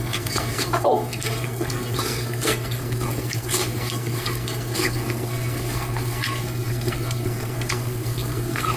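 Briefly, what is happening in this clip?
Pot of hot-pot broth bubbling on a stovetop, with irregular small pops over a steady low hum.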